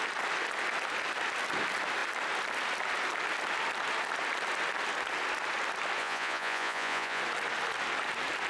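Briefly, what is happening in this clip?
Theatre audience applauding steadily after a folk dance performance ends.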